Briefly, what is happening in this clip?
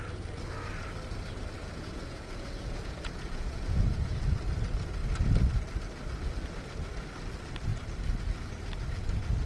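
Small K'nex solar-panel motors and plastic gear trains whirring steadily, heard close up from on board the buggy as it crawls along in low gear on weak sunshine.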